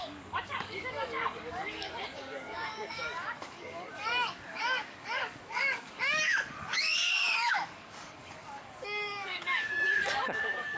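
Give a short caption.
Young children shouting and chattering in high voices.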